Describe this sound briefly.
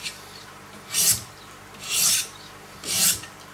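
Wicked Edge guided-sharpener 200-grit diamond stones rasping along the clamped blade of a Hogue EX-03 knife.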